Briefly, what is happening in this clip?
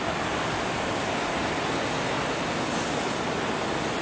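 Steady street traffic noise from passing road vehicles, holding at an even level with no single standout event.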